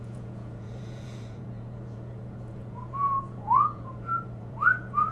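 A person whistling a short tune of about seven quick notes, some sliding upward, starting about two and a half seconds in, over a steady low hum.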